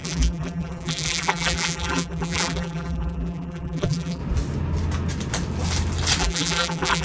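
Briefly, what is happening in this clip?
Trading-card packs and their foil or plastic wrapping crinkling and rustling as they are handled, in irregular bursts with a few sharp taps, over a low steady hum.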